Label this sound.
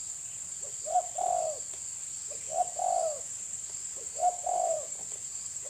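dove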